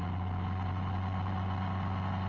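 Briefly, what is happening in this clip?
Suzuki Bandit 1200's inline-four engine heard from on board while riding.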